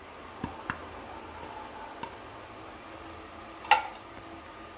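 Kitchenware clicks and taps over a low steady hiss, with one sharp, ringing clink about four seconds in, as spices are tipped from a plate into a steel kadhai of gravy.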